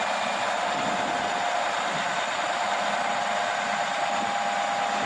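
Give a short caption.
Diesel engine of a Freightliner M2 114SD truck running steadily to drive the hydraulics of a Fassi knuckleboom crane as the boom is operated, with a faint steady whine over the engine noise.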